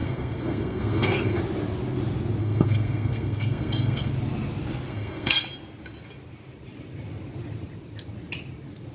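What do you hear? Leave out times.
Steel parts of a tractor starter motor clinking and knocking as they are handled and fitted together: armature, pinion drive and housings.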